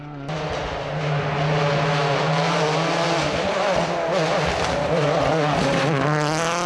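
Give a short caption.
Ford Fiesta WRC rally car's 1.6-litre turbocharged four-cylinder engine revving hard through the gears as it drives past, the pitch repeatedly climbing and dropping at each shift.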